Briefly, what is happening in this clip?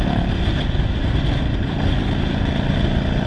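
1991 Yamaha Virago 750's air-cooled V-twin with a single-carburettor conversion, running under way with its pitch rising and falling with the throttle; the owner says it is running poorly.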